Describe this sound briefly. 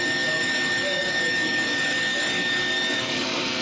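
Sliding table panel saw running steadily, a constant whine of several tones over a hiss.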